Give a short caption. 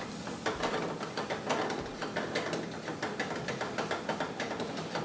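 Steel ladle stirring and scraping mutton pieces in black masala frying in oil in a frying pan: a continuous sizzle with many quick metallic clicks of the ladle against the pan.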